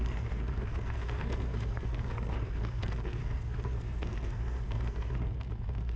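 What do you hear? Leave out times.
Wind buffeting on the microphone: a heavy, steady low rumble with an even hiss over it, unbroken throughout.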